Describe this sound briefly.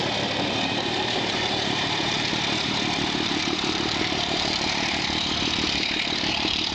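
Class 749 diesel locomotive 749.107, its six-cylinder ČKD diesel engine running loudly and steadily.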